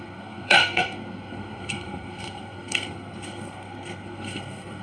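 A glass curry bowl set down on a ceramic plate with two sharp clinks about a second in, followed by soft squishing of fingers mixing rice with fish curry, with a few light clicks.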